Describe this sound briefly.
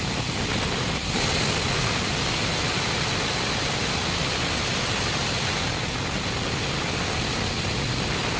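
Large vertical band saw running and ripping a bark-covered log lengthwise: a steady, loud sawing noise with a faint high tone over it.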